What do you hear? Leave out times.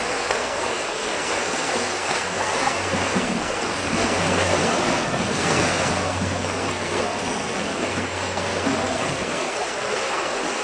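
Lake waves lapping and splashing against riprap rocks, with wind buffeting the microphone.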